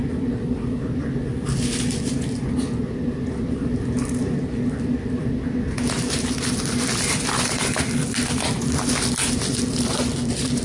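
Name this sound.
packaging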